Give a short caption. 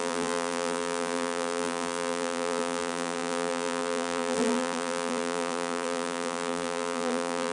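Honey bee swarm buzzing: the steady, dense hum of many bees flying and clustering.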